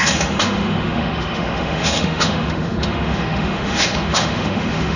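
Scattered short rustles and soft clicks of gloved hands and a towel working over a wet newborn puppy, about seven in all, the sharpest near the start and about four seconds in. A space heater runs underneath as a steady low hum.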